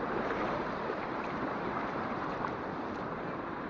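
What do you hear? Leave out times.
Muddy floodwater rushing across an overtopped dike road, a steady, even wash of running water.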